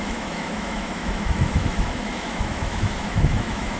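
Steady room noise with a fan-like hum. From about halfway through come low, irregular rumbling bumps, typical of the microphone picking up handling as a bottle is lifted into view.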